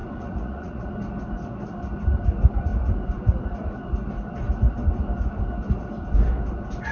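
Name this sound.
bird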